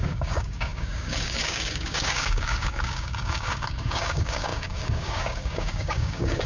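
Rustling and crinkling of a rolled diamond-painting canvas being unrolled and smoothed flat by hand on a desk, with small taps and scrapes; the loudest rustling comes about one and a half seconds in.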